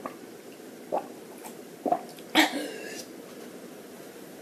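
A person sipping and swallowing ice-cold water from a glass bowl in a few short separate sounds, then a louder, sharp burst of breath about two and a half seconds in as she comes up from the water.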